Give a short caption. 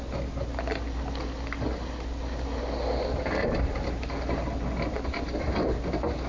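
Rock iguana biting and chewing at its food bowl: scattered small clicks and crunches.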